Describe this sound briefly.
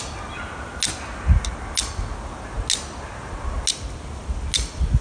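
Flint and steel being struck over and over.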